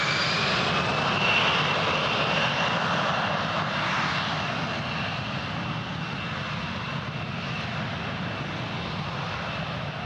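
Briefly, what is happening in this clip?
Airbus A320-200's twin CFM56 turbofan engines spooling up to take-off thrust.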